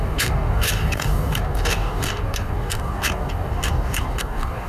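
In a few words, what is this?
strap fastening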